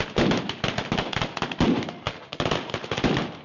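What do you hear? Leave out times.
Batteria alla bolognese: strings of firecrackers hung along a rope going off in a dense, continuous crackle.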